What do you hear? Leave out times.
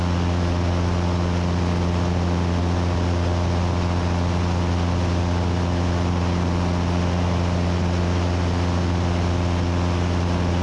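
Cessna 172's piston engine and propeller running steadily in flight: a loud, even, deep hum with a stack of overtones and a rush of air noise over it, unchanging throughout.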